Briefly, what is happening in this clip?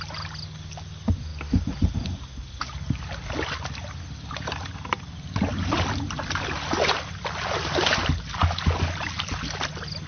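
Shallow muddy water sloshing and splashing irregularly as hands work through it, over a steady low hum.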